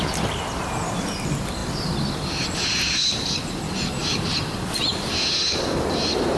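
Swallows giving a run of sharp, high, quickly bending alarm calls from about two and a half seconds in, a panicked reaction to a barn owl at their nest. The calls come over a low, steady background noise.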